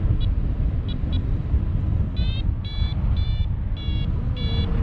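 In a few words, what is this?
variometer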